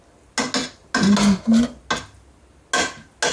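A spoon knocking and scraping against a stainless steel pot while stirring fish, in a handful of short, irregular strokes starting about half a second in.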